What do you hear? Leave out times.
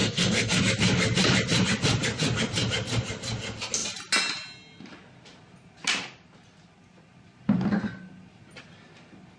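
Hacksaw cutting through the sheet-steel flange of steel trunking clamped in a bench vise.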